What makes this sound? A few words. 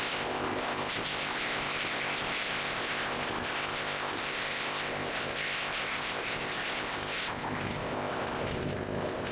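wind noise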